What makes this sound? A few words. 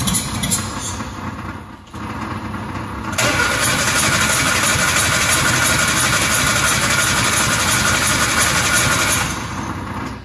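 car engine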